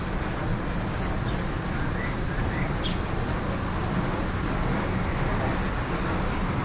石門區尖鹿里, New Taipei City - Bird and Wind Turbines
Traffic Sound, Bird calls, Wind Turbines
Sony PCM D50 + Soundman OKM II
New Taipei City, Taiwan